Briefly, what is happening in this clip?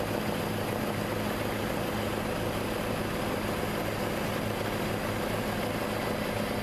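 Helicopter in flight, heard from inside the cabin: the steady drone of the rotor and engine, with a constant hum and no change in pitch or level.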